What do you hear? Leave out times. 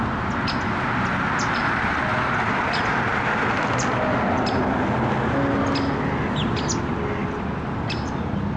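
Outdoor ambience: a steady rushing noise that swells and eases, with many short, high bird chirps scattered over it.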